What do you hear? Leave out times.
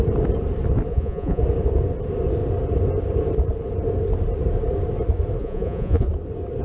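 Steady wind rush over the microphone and road noise from a road bicycle ridden at race speed, with a constant low hum underneath.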